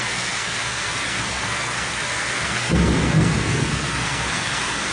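Rain falling steadily in a tropical thunderstorm. About three seconds in, a clap of thunder breaks in, loudest for about half a second, and rumbles away over the next second or so.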